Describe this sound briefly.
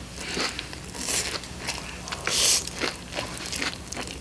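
Close-miked eating of stir-fried egg noodles: quiet wet chewing and mouth clicks throughout, with a few short slurps as mouthfuls of noodles are drawn in.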